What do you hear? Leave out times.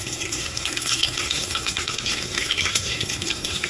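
Kitchen food-prep sounds: scattered clicks and taps of squeeze bottles, scissors and chopsticks against a glass bowl.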